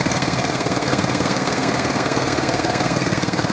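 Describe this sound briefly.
Bajrang threshing machine running steadily under engine power, a continuous mechanical drone with a faint regular low pulse, while crop stalks are fed into its chute for threshing.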